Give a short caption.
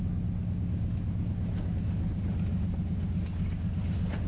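1993 Chevrolet K1500's 305 cubic-inch V8 running as the truck drives along a rough dirt track, heard from inside the cab.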